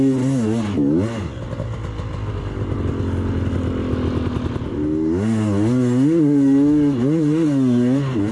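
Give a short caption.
KTM enduro dirt bike engine revving under load on a steep climb, its pitch rising and falling rapidly and repeatedly as the throttle is worked and the rear wheel fights for grip.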